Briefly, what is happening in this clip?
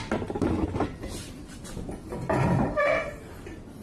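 Small metal parts clinking and rattling in several short bursts.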